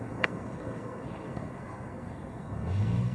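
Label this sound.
hose clamp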